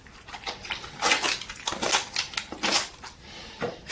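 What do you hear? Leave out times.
Bathroom mixer tap running into a washbasin.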